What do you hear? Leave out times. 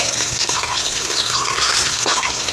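Pieces of foluii fish (bronze featherback) frying in hot mustard oil.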